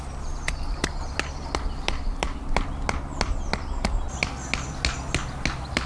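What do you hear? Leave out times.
A wooden tarp peg being hammered into the ground.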